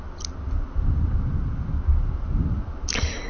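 Low, steady room rumble with two short clicks: a faint one about half a second in and a sharper one with a brief ringing tail near the end.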